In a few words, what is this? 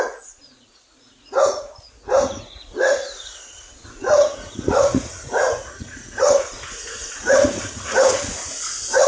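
dog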